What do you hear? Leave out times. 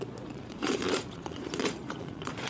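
Close-miked biting and chewing of tanghulu, skewered fruit in a hard candied-sugar shell: the shell cracks and crunches in sharp clicks, bunched in several bursts, between softer, wetter chewing.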